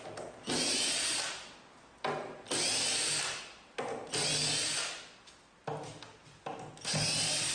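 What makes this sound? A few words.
power drill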